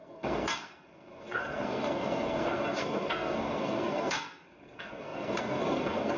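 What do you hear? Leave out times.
A hand hammer striking a steel tool held on a glowing hot steel block on a swage block. The blows come irregularly, about seven in all.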